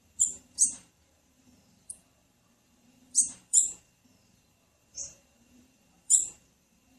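Female blue-black grassquit (tiziu) giving short, high chip calls, about eight in all, spaced unevenly and some in quick pairs.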